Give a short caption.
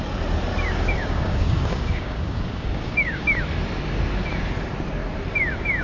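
Japanese pedestrian crossing signal chirping.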